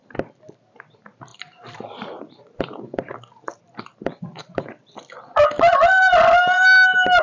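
A rooster crows once, loud, for about two seconds, starting near the end. Under it are the small wet clicks and smacks of rice being mixed by hand and chewed.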